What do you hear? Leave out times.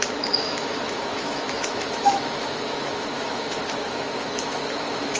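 Small scattered metallic clicks and scratches of a lock pick and tension wrench working the pin tumblers of a solid brass Viet-Tiep padlock that will not open, which the picker suspects has a broken pin.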